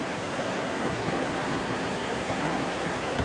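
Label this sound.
creek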